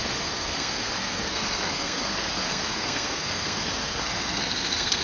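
A steady, high-pitched chorus of insects, with a short run of rapid ticking near the end.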